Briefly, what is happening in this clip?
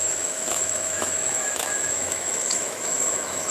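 Insects drone steadily at a high pitch, with scattered small clicks and taps from eating by hand off plates.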